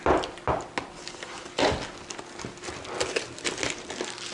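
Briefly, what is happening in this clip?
Clear plastic shrink-wrap being torn off a tablet's cardboard box and crumpled by hand: sharp crackles.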